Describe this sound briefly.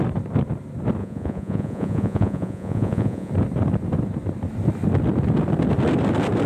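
Four outboard motors on a fibreglass speedboat running at speed, a steady drone over the rush of the wake and wind on the microphone.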